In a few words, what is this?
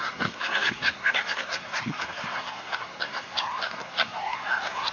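waterbirds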